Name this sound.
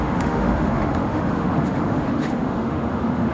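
road traffic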